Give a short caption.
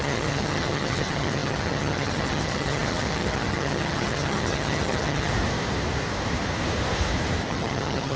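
Floodwater of the swollen Sutlej River rushing steadily without a break.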